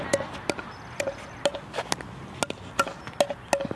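Pickleball rally: paddles striking the hollow plastic ball, and the ball bouncing on the hard court. A quick, irregular string of sharp pocks and taps, about two or three a second, many with a short ringing tone.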